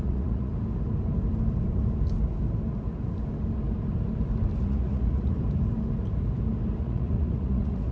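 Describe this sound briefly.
Steady low rumble of a car's engine and tyres heard from inside the moving car.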